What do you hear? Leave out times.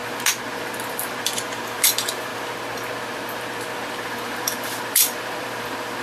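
Sharp metallic clicks and clinks of a screwdriver striking the neck of a glass cologne bottle as it is worked at, a handful of irregular strikes.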